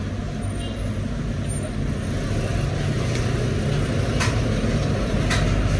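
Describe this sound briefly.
A metal ladle clinking against a large steel pan of pulao as rice is served into a foam box: a few sharp clicks over a steady low rumble.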